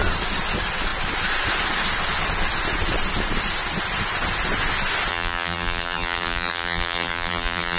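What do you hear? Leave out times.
Sea surf: small waves breaking and washing up onto a shell-and-sand beach, a steady rushing hiss of water that swells and eases gently.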